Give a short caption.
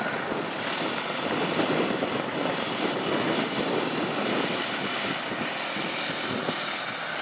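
Racing lawn tractors' small engines running at speed as several pass by on a dirt track, a steady drone that grows louder as they come near.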